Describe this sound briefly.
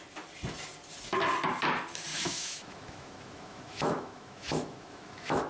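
Santoku kitchen knife slicing mushrooms on a wooden cutting board.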